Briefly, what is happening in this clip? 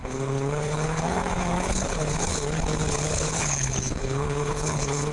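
Offroad race car's engine heard from inside the cab, revving up and dropping back again and again through gear changes.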